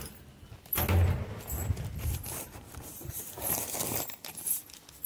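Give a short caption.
Keys jangling and metal clattering against a door and its latch while a door is shut and locked, with a cloth bag rustling.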